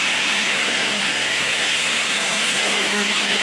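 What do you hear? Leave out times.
Kato N scale model train rolling along its track, a steady hiss and patter of small wheels on the rails.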